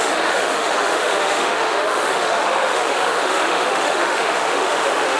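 Crowd of many people talking at once in a large hall, a steady, reverberant babble with no single voice standing out.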